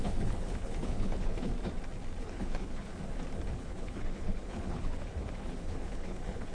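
Rain and wind ambience: a steady low rumble with a fine patter over it.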